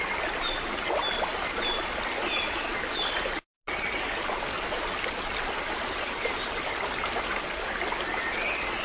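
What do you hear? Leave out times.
Steady flowing water like a running stream, with faint high-pitched calls on top, as a looped background track.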